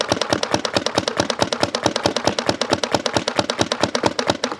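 GOG eNMEy fully mechanical paintball marker firing a rapid, steady string of shots on compressed air, about eight to nine shots a second, as the trigger is worked as fast as it will go. The string stops about four seconds in.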